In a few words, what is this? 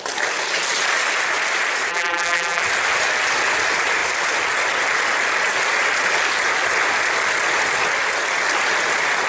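applause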